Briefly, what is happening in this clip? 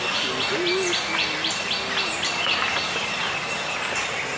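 Outdoor ambience.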